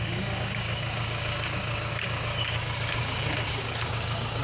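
Vehicle engine idling with a steady low hum. A few short, sharp clicks come in the middle.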